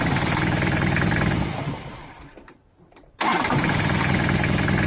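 1994 Toyota Hilux's 2.8-litre four-cylinder diesel started twice, its starter powered by a supercapacitor/lithium hybrid cranking battery. Each time it catches at once and runs for about a second and a half before dying away, the second start about three and a half seconds in.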